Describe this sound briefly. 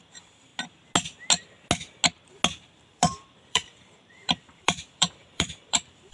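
Hand hammer striking a steel chisel held against a large stone slab.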